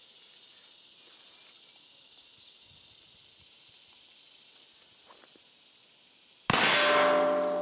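A single shot from a .50 caliber Lyman Great Plains black-powder percussion pistol about six and a half seconds in, followed by the ringing of the hog target it hit. Insects buzz steadily throughout.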